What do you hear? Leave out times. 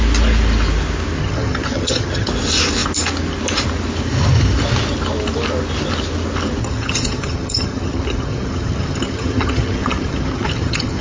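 A person chewing food quietly, with small scattered clicks of wooden chopsticks picking at a plastic bento tray, over a steady low hum.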